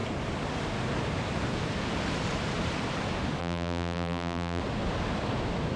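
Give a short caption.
Ocean surf breaking and washing in over shallow water in a steady, unbroken rush, with wind buffeting the microphone.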